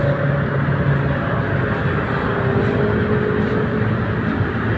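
Steady rumbling noise of vehicle traffic, with a faint engine drone that shifts slightly in pitch.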